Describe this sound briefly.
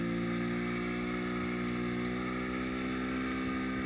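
Yamaha snowmobile engine running under throttle through deep powder, its pitch easing down and climbing back several times as the throttle changes.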